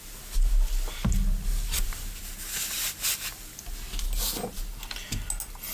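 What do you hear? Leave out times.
Computer keyboard typing in scattered, irregular keystrokes.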